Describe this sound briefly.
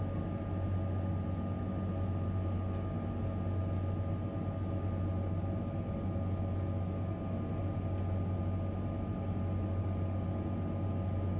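Cabin noise inside a Boeing 777-200ER climbing out: a loud, steady drone of engines and rushing air, with a deep hum underneath and several steady whining engine tones.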